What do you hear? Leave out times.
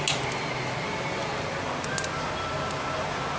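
Small diagonal side cutters snipping and cracking off the plastic-and-rubber housing of a USB-C-to-3.5 mm adapter plug: sharp snaps scattered throughout, some in quick twos and threes, about a dozen in all, over a steady low hum.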